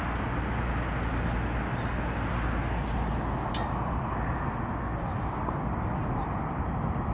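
Large secondary-combustion wood stove burning with a steady rushing flame noise, with a single sharp crackle about three and a half seconds in.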